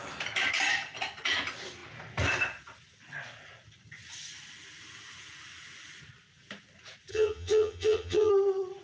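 Kitchen clatter of a drawer, a measuring cup and utensils being handled, with a loud knock about two and a half seconds in, then a tap runs for about two seconds, filling the cup with water to thin the chili. Near the end a voice gives four short high notes.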